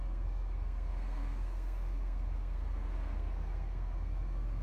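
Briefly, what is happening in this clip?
Diesel railcar heard from the driver's cab, pulling away from a station: a steady low engine rumble, with a faint rising whine as the train gathers speed.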